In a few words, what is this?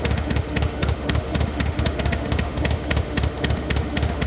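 engine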